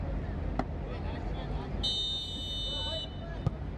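Referee's whistle blown for kick-off: one steady, high-pitched blast of a little over a second, starting about halfway through, over faint open-field background noise.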